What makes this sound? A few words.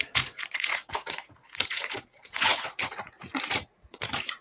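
card pack wrapper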